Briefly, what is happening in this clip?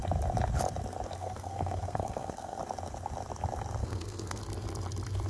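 Water running from a samovar's tap into a glass teapot, splashing onto the flower petals inside as the pot fills.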